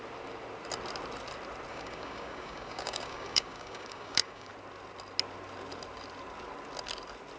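Steady tyre and road noise heard inside a car cruising on a concrete-paved highway, with a few sharp clicks near the middle.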